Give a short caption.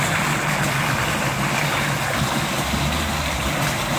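Stream water rushing over rocks in an even, steady rush.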